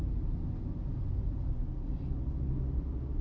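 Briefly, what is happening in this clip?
A 2023 Hyundai Exter's 1.2-litre Kappa four-cylinder petrol engine and tyres on the move.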